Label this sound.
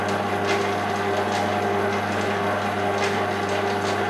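spiral mixer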